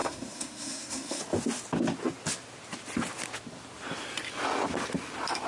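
Hands handling and opening a diecast car's packaging: irregular rustles, clicks and small knocks, with the sharpest knock about one and a half seconds in and another cluster of rustling around four and a half seconds in.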